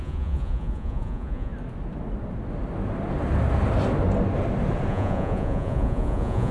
Montreal: Charlevoix Bridge (under) - Charlevoix Bridge (under)
equipment used: Olympus LS-10 & OKM Binaurals
Standing underneath the Charlevoix Bridge, there is an interesting mixture of traffic above, passing bikes/inline skates/runners, and birds.